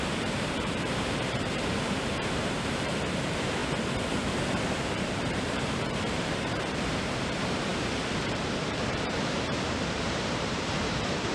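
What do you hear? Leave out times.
Floodwater rushing down a dam's open spillway.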